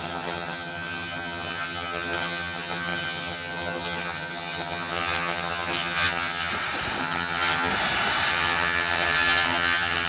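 Aircraft engines running, a steady rush with a high whine over it, slowly growing louder.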